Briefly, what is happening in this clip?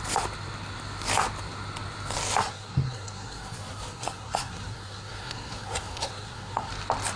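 Kitchen knife chopping an onion on a wooden cutting board: irregular sharp knocks of the blade hitting the board.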